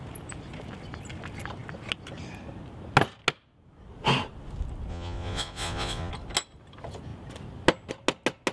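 A hand brace boring a tang hole into a wooden handle block held in a metal vise: irregular metallic clicks and knocks, two loud knocks about three seconds in, then a quick run of about six sharp clicks near the end.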